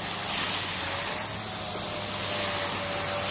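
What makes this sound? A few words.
waves and speedboat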